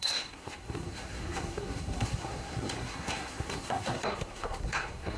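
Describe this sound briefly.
Hand tool and hard plastic clicking, knocking and rattling as the fasteners are undone and the plastic engine shroud of a Toro S-200 snowblower is lifted off.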